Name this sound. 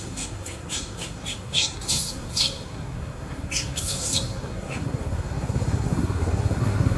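animal calls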